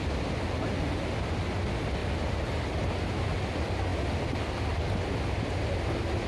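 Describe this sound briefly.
Steady rushing noise.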